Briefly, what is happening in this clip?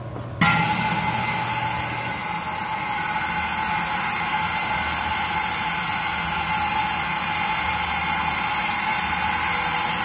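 Hat steamer's jet hissing as a felt hat is steamed to soften it for shaping.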